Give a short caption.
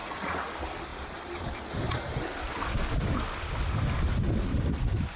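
Wind buffeting the microphone over water washing along the hull of a small sailboat under way in light wind.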